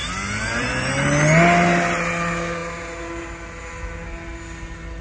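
Flex Innovations Mamba 10 RC biplane's electric motor and propeller throttling up for takeoff: a whine that rises in pitch for about a second and a half, then holds steady and grows fainter as the plane climbs away.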